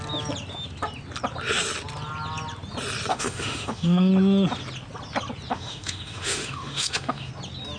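Chickens clucking, with one loud, drawn-out call about four seconds in, and repeated high, falling chirps. Short clicks of chewing and lip-smacking from eating run beneath.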